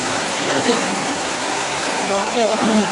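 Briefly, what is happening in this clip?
Steady rain falling on a flooded dirt court and its puddles, with a few sharp taps.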